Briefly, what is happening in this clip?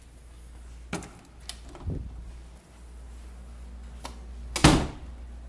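A door's latch clicking a few times.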